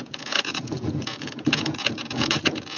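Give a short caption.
RV shower drain fitting being unscrewed from its nut, giving rapid, irregular clicking and scraping as the threads turn.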